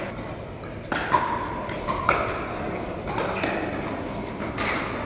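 Pickleball paddles striking a hard plastic ball: a string of sharp pops, about seven, echoing in a large sports hall.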